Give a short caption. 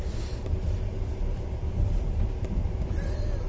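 Passenger train carriage running along the rails at speed, heard from inside: a heavy rumble with a steady hum.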